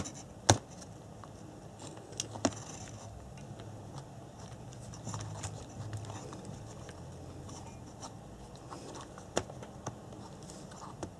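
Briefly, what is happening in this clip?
Hands handling a radio-control buggy's parts: scattered small clicks, taps and scratches of plastic and metal.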